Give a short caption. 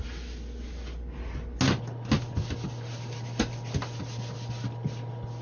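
Wooden kitchen cabinet doors knocking and clicking as they are opened, shut and wiped with a cloth. The knocks are scattered and light.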